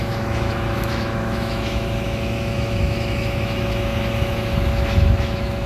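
Steady mechanical hum with several held tones over a low rumble, and a brief low thump about five seconds in.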